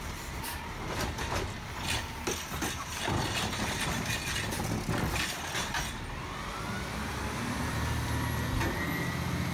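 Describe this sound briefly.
Peterbilt 520 refuse truck working an Autoreach automated side arm: clanks and knocks as a green waste cart is lifted, shaken out and set down, over the running engine.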